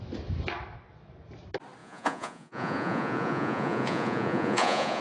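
Skateboard wheels rolling on concrete, with sharp clacks of the board popping and landing. A little past halfway, a louder steady rush of wheels rolling in a concrete skate bowl takes over, with one hard hit near the end.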